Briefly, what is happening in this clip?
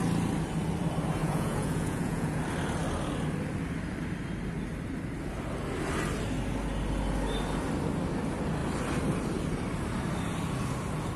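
Steady road traffic noise with a low hum, swelling a few times as vehicles pass.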